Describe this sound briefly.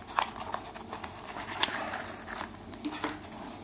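Small cardboard box and clear plastic wrapping being handled and opened.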